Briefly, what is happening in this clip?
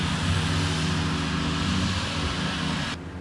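A steady low mechanical hum like a running engine, under a wash of noise.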